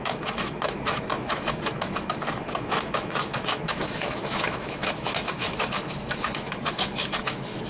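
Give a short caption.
Scissors cutting through a sheet of paper in a long run of quick, short snips.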